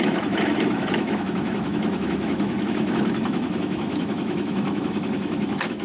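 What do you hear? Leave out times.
Small metalworking lathe running while facing the cut end of a phosphor bronze bearing insert.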